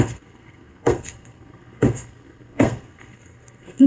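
A clear acrylic stamp block being pressed down onto paper on a craft mat, four short sharp knocks about a second apart, as a grid stamp is printed repeatedly across the page.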